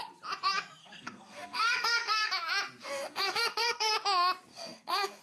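Toddler girl laughing hard, in three runs of rapid high-pitched "ha-ha-ha" bursts.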